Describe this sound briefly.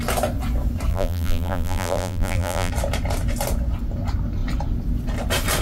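A Jindo dog eating dry food from a stainless steel bowl: steady, irregular crunching and chewing with a quick run of small clicks.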